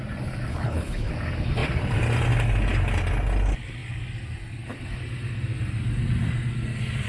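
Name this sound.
4x4 vehicle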